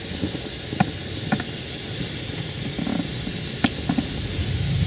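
Wood fire burning in a metal fire pan: scattered sharp pops and crackles over a soft hiss, with a low rumble building near the end.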